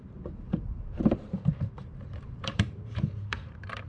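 A 2005 Toyota RAV4's plastic air cleaner housing being fitted back over the air filter: a series of irregular plastic clicks and knocks as the cover is pushed and seated into place.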